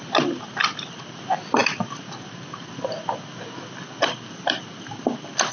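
Spoons clicking and scraping against plastic plates as two people eat, in scattered sharp clicks about a second apart.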